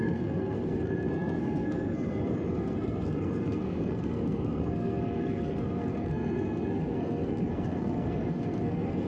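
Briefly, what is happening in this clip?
Jet airliner's turbofan engines running steadily, heard from inside the cabin while the aircraft rolls along the runway: a deep rumbling noise with steady whining tones above it.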